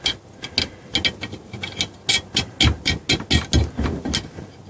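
Wing nuts being spun by hand onto the threaded studs of a sheet-metal crusher cover: a run of small, irregular metal clicks and ticks, several a second, stopping shortly before the end.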